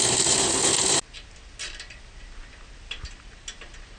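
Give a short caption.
Electric arc welding on a scrap-metal frame.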